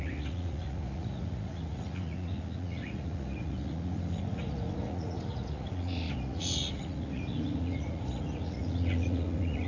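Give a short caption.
Backyard songbirds chirping: many short, scattered chirps and calls.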